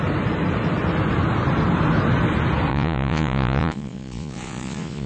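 Strong tornado wind blowing across a phone microphone: a loud, steady rush of noise. It cuts off suddenly about three and a half seconds in, leaving a quieter steady hum.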